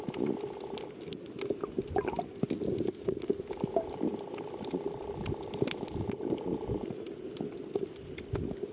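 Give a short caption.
Underwater sound picked up by a submerged camera.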